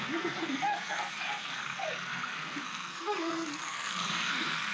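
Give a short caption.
Small electric motor of a toy bullet train whirring.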